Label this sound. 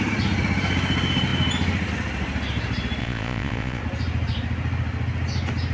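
motor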